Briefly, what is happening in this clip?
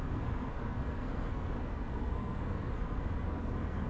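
Steady road noise inside a car driving on a freeway, strongest low in pitch, with no sudden events.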